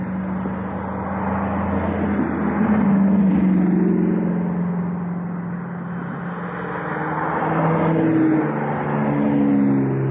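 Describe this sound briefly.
A procession of Dodge Challenger muscle cars driving past one after another, each engine note swelling as a car approaches and dropping away as it passes.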